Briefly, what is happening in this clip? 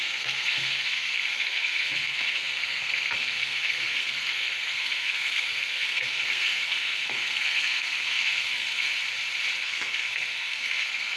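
Chicken in a spiced yogurt-and-tomato masala sizzling steadily as it fries in a kadai.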